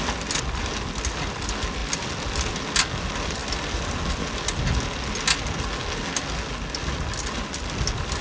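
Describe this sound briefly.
Outdoor city street noise: a steady hiss of traffic with a low rumble and scattered sharp clicks.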